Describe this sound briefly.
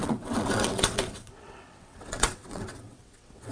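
Rumbling rattle with several sharp clicks as a QS-5100 benchtop reflow oven is turned on a wooden turntable and its front drawer is slid open and back on ball-bearing drawer slides, whose bearings the owner finds rough and dusty.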